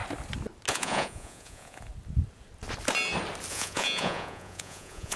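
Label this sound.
rifle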